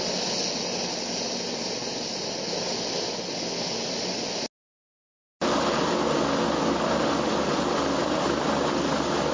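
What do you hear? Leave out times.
Rescue helicopter running close by.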